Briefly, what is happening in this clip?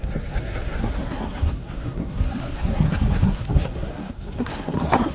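A small hooked bass being reeled up to a kayak and landed.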